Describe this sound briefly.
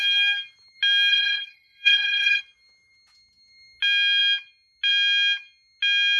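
System Sensor MASS24LO fire alarm sounder set to 800 Hz, sounding the temporal code-3 pattern.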